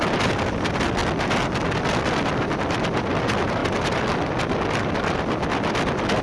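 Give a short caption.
Loud, steady wind rushing over the microphone held out of the window of a moving passenger train, with the train's running noise underneath.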